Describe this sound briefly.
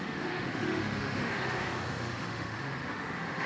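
Road traffic with buses sounding multi-tone 'telolet' air horns as motorcycles and buses approach and pass.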